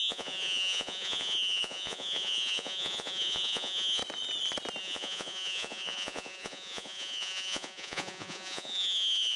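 Fireworks Crazy 100-shot high-noise Roman candle barrage firing: a rapid run of bangs and crackles under several overlapping high whistles that waver around one pitch. Near the end one last whistle slides down in pitch and the shots briefly thin out.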